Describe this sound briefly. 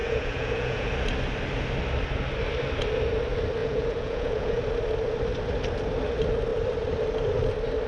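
Road noise from riding a Brompton folding bike in city traffic: a steady mid-pitched whir over a low rumble of wind and tyres.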